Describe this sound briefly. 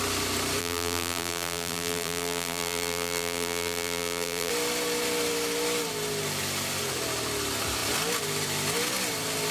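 Toyan model V8 engine running in a four-wheel-drive RC car, working against the strain of driving all four wheels.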